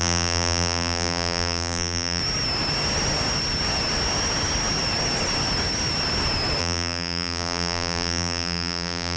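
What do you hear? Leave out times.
Electric motor and propeller of a Volantex Ranger 1600 FPV plane whining over steady rushing wind noise.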